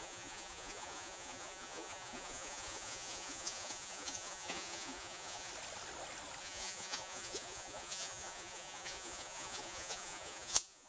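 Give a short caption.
Shallow stream running steadily, with scattered sharp snaps of dry twigs being broken for a small campfire.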